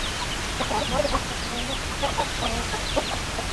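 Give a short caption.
Chicken flock: a steady scatter of short, high chick peeps, with hens giving occasional soft low clucks.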